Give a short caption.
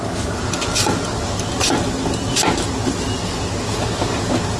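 Knife chopping peeled winter melon into chunks on a thick round wooden chopping block.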